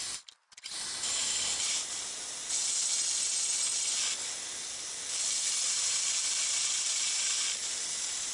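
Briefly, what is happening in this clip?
Paulimot mini metal lathe running with the cutting tool turning a taper on a steel bar: a steady high hiss of cutting.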